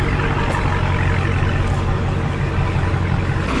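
Steady low hum of city street traffic, with the even drone of an idling engine underneath.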